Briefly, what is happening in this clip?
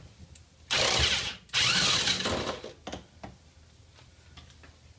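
Corded electric impact wrench undoing a steering wheel centre nut: two loud bursts of hammering.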